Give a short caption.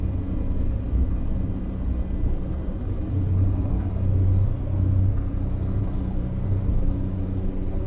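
Propeller airliner's engine at takeoff power during the takeoff roll, heard from inside the cockpit.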